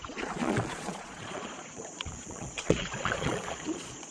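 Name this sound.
kayak paddle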